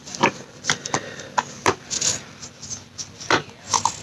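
Irregular light knocks and clicks of makeup being handled: compacts, palette and brushes picked up, tapped and set down, about eight in all, with the sharpest about three and a half seconds in.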